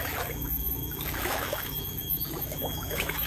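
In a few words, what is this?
wading water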